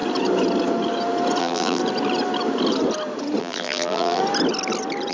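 Road and running noise inside a moving vehicle's cabin, with a steady whine that slowly sags in pitch, then dips and rises again about three and a half to four and a half seconds in.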